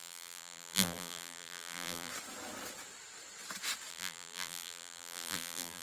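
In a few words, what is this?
knock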